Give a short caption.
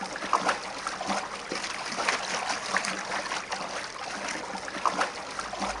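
River water splashing and trickling as a wildebeest wades and swims through it.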